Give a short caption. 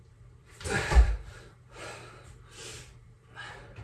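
A man breathing hard and gasping after a set of push-ups.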